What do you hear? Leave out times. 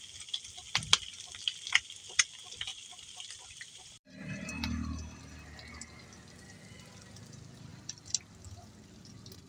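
Pork frying in a wok: a steady sizzle with frequent sharp pops and crackles of spitting fat.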